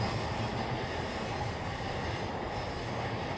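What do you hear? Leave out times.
Train passing, a long, steady rumble of wheels on rails with some higher rail noise.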